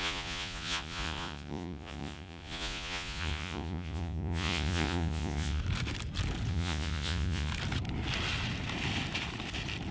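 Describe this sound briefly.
Plastic instant-noodle packet crinkling and rustling as it is handled and emptied into a metal camping mug, over a steady low rumble of wind on the microphone.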